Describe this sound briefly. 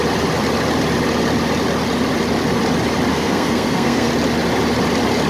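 Ercoupe light aircraft's air-cooled flat-four piston engine and propeller running steadily in flight, heard from inside the cockpit.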